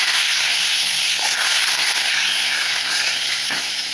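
Curry leaves frying in hot oil with mustard seeds and dals in a tempering, a loud sizzle flecked with fine crackles that slowly dies down.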